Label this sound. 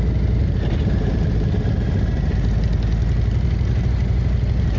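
motorcycle engine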